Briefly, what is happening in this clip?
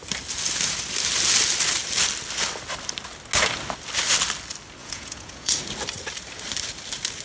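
Dry twigs being snapped and torn off trees and gathered for fire kindling.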